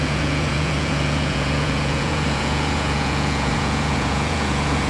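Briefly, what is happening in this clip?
An engine running at a steady drone.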